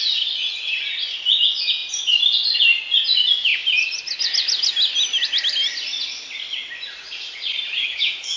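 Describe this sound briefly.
Several songbirds singing at once: a dense, unbroken chorus of chirps, warbles and quick trills.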